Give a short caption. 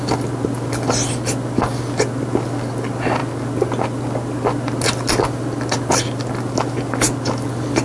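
A person chewing and smacking on live octopus.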